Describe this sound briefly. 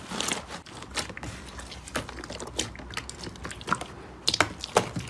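Slime being squeezed and pressed by hand, making crackling, popping clicks. First comes thick, dense crackling from fluffy slime. After a brief silent gap it turns to sparser, sharp clicks from a finger pressing clear slime.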